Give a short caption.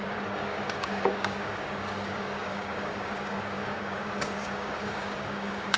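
A few small clicks and taps as a micro-USB cable is unplugged from a portable USB DAC and handled, and a phone's touchscreen is tapped, over a steady low hum.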